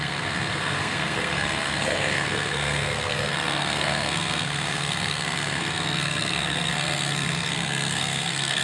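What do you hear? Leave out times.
Farm stock tractor's diesel engine running steadily at one constant pitch, with no revving up or down.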